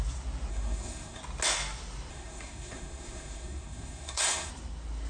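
Two sharp clicks, about two and a half seconds apart, each with a short ringing tail, over a low steady hum.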